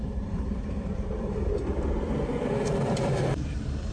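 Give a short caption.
Straw fire burning inside a clay tandoor.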